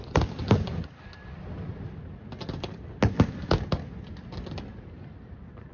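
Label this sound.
fireworks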